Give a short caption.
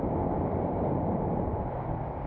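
Steady rushing wind on the microphone of a moving motorbike, blended with the bike's engine and road noise.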